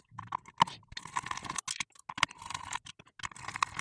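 Hands working the aluminium LED board loose from the metal floodlight housing: a run of irregular small clicks, taps and scrapes.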